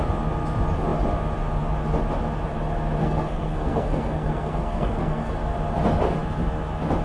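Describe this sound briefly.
JNR 475 series electric multiple unit running at speed, heard from the vestibule of its motor car: MT54 DC traction motors and 19:80 reduction gears give a steady whine over the rumble of wheels on rail.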